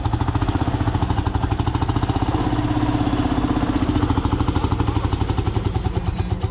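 Antique Lanz 24 tractor's engine running under way, with a steady, rapid, even exhaust beat through its original silencer.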